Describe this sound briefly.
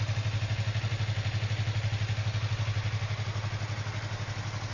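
Yamaha YZF-R3's 321 cc parallel-twin engine idling steadily through its exhaust, with no revving. Its level swells and fades gently a couple of times.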